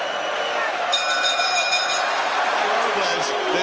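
Steady arena crowd noise, with the boxing ring bell struck about a second in and ringing for about a second, the signal that the round has ended.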